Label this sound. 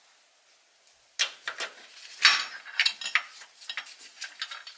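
power tool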